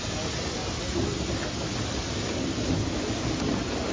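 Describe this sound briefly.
Steady hiss of steam from the Garratt K1 steam locomotive standing with its train, with a thin high whistle-like tone in the hiss.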